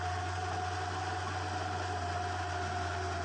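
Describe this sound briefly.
Komatsu crawler bulldozer's diesel engine running steadily as the machine pushes fill soil, a constant low hum with a steady tone above it.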